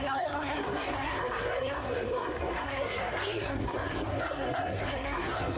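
Several voices chattering and talking over one another, with a steady low hum underneath.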